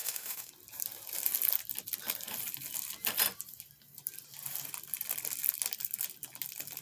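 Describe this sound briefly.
Thin clear plastic bag crinkling and rustling as it is handled and opened.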